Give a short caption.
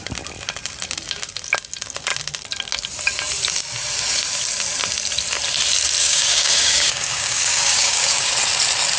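Curry leaves crackling in hot rice bran oil.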